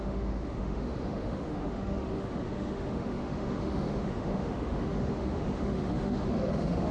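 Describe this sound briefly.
MTR Light Rail car rolling round a curve and passing close by.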